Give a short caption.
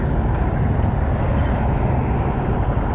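Steady road traffic noise, vehicle engines and tyres on the road, with a motorcycle approaching.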